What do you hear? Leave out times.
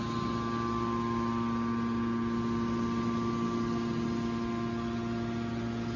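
Hydraulic power unit of a metal scrap baler running steadily: a constant electric-motor and pump hum with a steady whine, unchanging throughout.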